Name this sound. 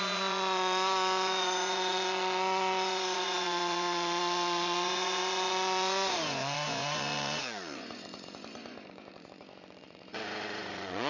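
chainsaw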